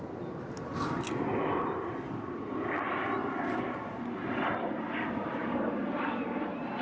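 A loud, steady engine-like drone that swells and eases slightly over several seconds.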